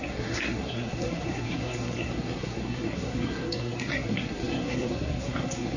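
A cat licking and smacking its lips after a lickable churu treat: scattered small wet clicks over a steady low hum.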